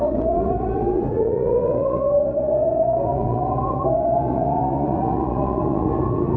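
GEC Alsthom GTO-VVVF traction inverter of a Seoul Metro 8000 series train whining as the train accelerates. Several tones rise together, with a jump in pitch about four seconds in and again near the end, over the running rumble of the train.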